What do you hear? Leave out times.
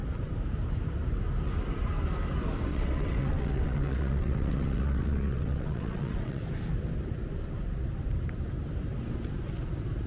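Road traffic: cars and motorbikes passing.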